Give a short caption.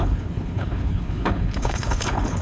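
Hand-operated manual food processor chopping tomatoes and jalapeños.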